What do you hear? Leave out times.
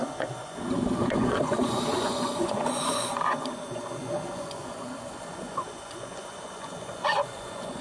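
Scuba regulator breathing heard underwater: three loud, rumbling swells of exhaled bubbles, with shorter hissing inhalations between them.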